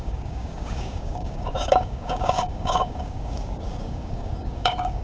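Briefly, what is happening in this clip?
Brass spirit burner and its screw lid being handled and set down, giving light metallic clinks with a brief ring.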